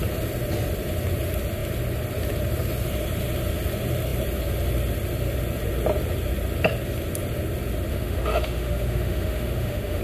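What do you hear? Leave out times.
Marinated meat sizzling on a tabletop yakiniku grill.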